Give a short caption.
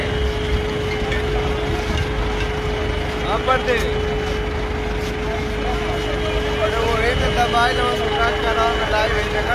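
A heavy vehicle engine running steadily, a low rumble with a constant even hum over it, under the chatter of a crowd of onlookers.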